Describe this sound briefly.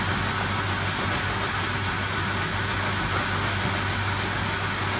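Steady hum and rush of air from the small battery-powered blower fan that keeps an inflatable robot costume inflated, running without a break.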